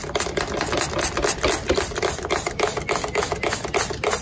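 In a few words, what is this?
scrubbing brush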